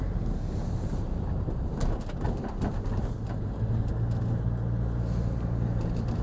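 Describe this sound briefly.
Engine drone and road noise heard from inside a moving bus. The low engine note steps up and down a few times as the bus changes speed.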